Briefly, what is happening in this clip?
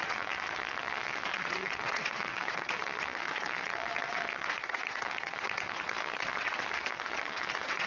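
Theatre audience applauding: dense, continuous clapping from many hands at a steady level.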